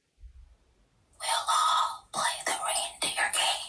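About a second and a half of near silence, then a whispered, unpitched voice in short choppy stretches at the pace of speech.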